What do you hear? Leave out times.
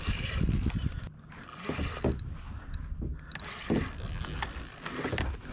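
Fishing reel on a light sabiki rod being wound and clicking in irregular spurts while a hooked mahi-mahi is fought at the side of a kayak.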